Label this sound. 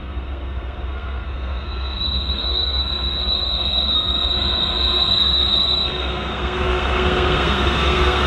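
freight train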